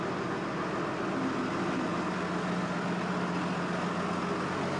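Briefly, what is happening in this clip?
John Deere 6068 inline-six diesel running steadily at a low, even speed. The crew suspects it has at least one dead cylinder.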